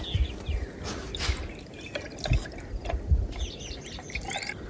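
Peach iced tea ladled through a fine mesh strainer into a jar of ice cubes: a trickle about a second in, then scattered drips.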